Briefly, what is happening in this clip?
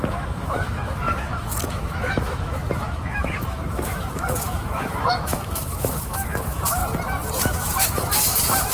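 A large flock of Canada geese on the water honking continuously, many calls overlapping.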